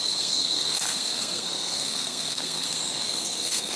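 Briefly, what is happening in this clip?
Insects in the woods keeping up one steady, high-pitched trill. A few short clicks stand out.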